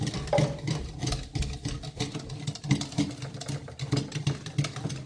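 Light clicks and knocks of toy kitchenware being handled and set down on a toy kitchen's hob, over a low steady hum.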